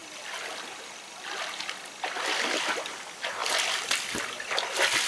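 Water splashing in irregular surges, building from about half a second in and loudest in the second half.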